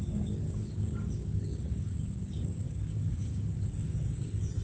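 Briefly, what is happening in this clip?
Rice-field ambience.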